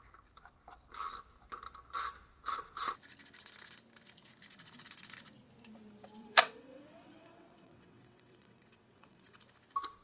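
Socket tool undoing the bolts of the intake-manifold support bracket: scattered metal clicks, then about two seconds of rapid ratchet clicking, and one sharp click a little past the middle.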